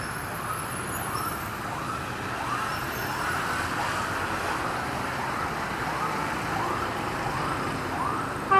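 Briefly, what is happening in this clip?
Steady street traffic of motorbikes and cars.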